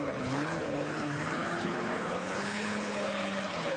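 Snowmobile engines running on the ice, their pitch rising and falling as the throttle changes, over a steady rush of noise.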